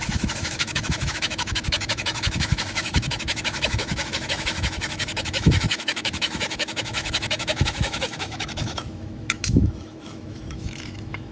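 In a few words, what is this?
hacksaw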